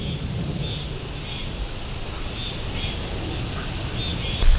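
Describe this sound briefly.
Insects calling in a steady, high-pitched drone, with faint chirps above the hum of the countryside.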